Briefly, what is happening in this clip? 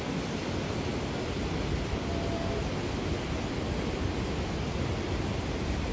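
Steady rushing roar of the Niagara River's fast white water at the falls.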